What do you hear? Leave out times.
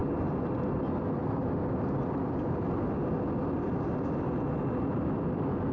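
Airbus A320 in flight heard from inside the passenger cabin: a constant rush of engine and airflow noise, with a steady hum and a faint high whine running through it.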